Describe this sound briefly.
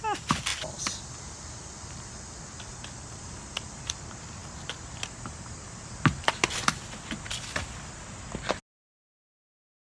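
Juggled balls, tennis balls among them, slapping into the hands in short sharp catches.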